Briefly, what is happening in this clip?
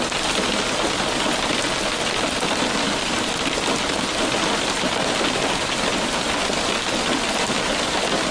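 Steady rain: a soft, even hiss with many small drop taps scattered through it.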